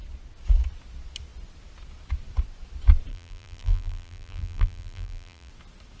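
Climbing gear and footsteps of a climber moving over glacier ice and rock: irregular clicks and knocks, each with a dull thump, growing sparser near the end.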